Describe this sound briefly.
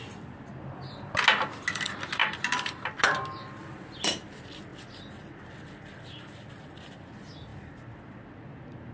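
Repeated bursts of metal clicking and clinking as a socket wrench loosens the 17 mm engine oil drain plug.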